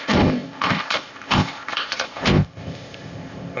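A series of thumps and clunks like car doors and latches shutting, then, about three seconds in, the Mercedes-Benz G-Class running steadily, heard from inside the cabin.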